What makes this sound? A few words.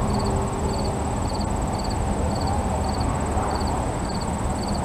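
cricket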